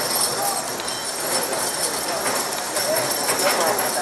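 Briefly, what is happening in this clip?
Hooves of a team of draft horses stepping on packed dirt, against a steady murmur of crowd chatter.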